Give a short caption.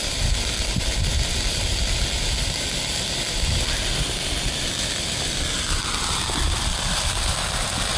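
White Bengal flare burning with a faint, steady sizzling hiss, with a few short low thumps.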